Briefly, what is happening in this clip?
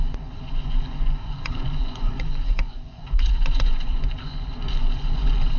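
Mountain bike ridden at speed down a dirt trail, heard through an action camera's microphone: a heavy, buffeting wind rumble over tyre noise, with frequent clicks, knocks and rattles from the bike as it crosses bumps and roots.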